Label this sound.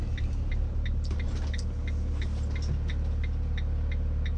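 motorhome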